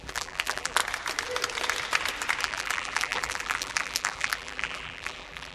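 Applause from a sparse audience, separate claps audible, starting abruptly, swelling and then thinning out near the end; it greets the finish of a hunter round.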